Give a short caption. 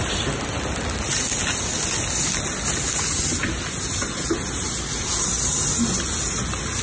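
Handling noise of a helmet and its plastic wrapping being turned over on a glass table: a few light clicks and knocks.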